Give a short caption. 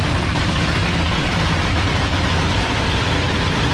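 Supercharged nitro-burning drag-racing V8 idling steadily during a pit warm-up.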